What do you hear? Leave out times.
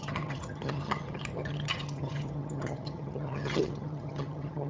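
Close-up chewing of a big mouthful of chicken wing meat and gristle: steady wet smacking with many small irregular crunching clicks, over a low steady hum.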